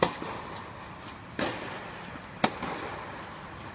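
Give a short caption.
Tennis ball struck back and forth by rackets in a baseline rally.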